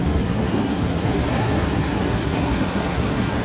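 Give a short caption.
Ocean surf: waves breaking and washing ashore in a continuous rush, with a few louder surges as bigger waves break.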